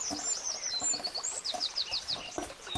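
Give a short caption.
Small birds chirping and singing in short, high, repeated phrases. Under them are the rustle and soft clicks of sliced vegetables being tipped into a bowl and mixed by hand.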